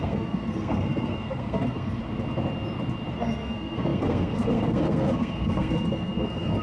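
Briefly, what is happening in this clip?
Running noise inside a JR 683-series electric limited-express train at speed.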